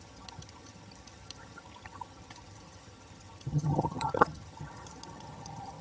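Underwater sound: faint scattered clicking crackle, broken a little past the middle by a gurgle of water and bubbles about a second long.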